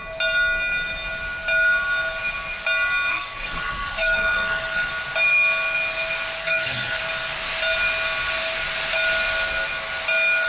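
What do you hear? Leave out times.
Steam hissing from the cylinder cocks of Southern Railway 2-8-0 steam locomotive No. 401, a steady loud hiss.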